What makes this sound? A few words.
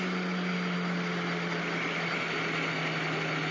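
vehicle engine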